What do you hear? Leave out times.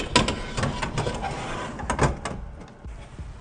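Metal baking tray scraping along the oven's rack rails as it slides in and out, with several sharp clanks.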